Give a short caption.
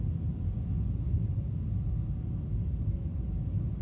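Steady low rumble of a jet airliner's engines and rushing air, heard from inside the passenger cabin on final approach with the flaps extended, under a faint steady hum.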